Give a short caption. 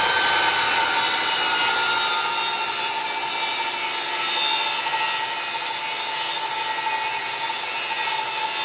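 Jobsite table saw running with its motor whining steadily while the blade cuts mitered edges on wooden shelf panels. The rasp of the blade in the wood swells and eases a little as each board is pushed through.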